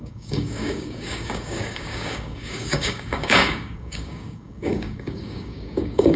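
Leather ankle boots being pulled on with a long shoehorn: soft rubbing and scuffing, with one sharp knock about halfway through, a boot heel set down on the stone tile floor, and a few small knocks near the end as the shoehorn goes into the boot.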